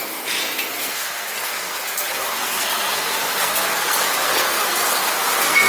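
Steady sizzling hiss from a takoyaki griddle, with a few light clicks, growing a little louder toward the end.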